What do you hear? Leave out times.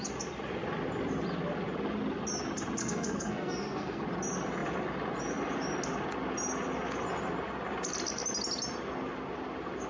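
Distant AgustaWestland AW101 Merlin helicopter hovering, heard as a steady rotor-and-turbine drone. Small birds chirp close by throughout.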